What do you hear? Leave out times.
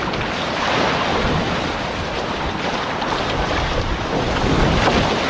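Water rushing and splashing along the hull and outrigger float of a one-person outrigger canoe moving at speed, with wind buffeting the microphone.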